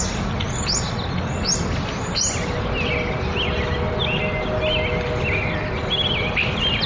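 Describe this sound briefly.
House sparrows chirping.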